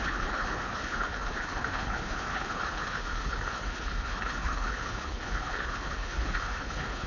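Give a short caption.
Skis sliding and scraping steadily over packed, groomed snow during a downhill run, with wind buffeting the microphone.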